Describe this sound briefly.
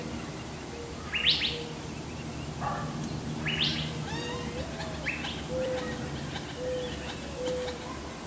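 Gambel's quail chicks peeping as the hen broods them.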